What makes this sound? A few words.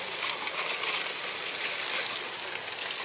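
leaves rustling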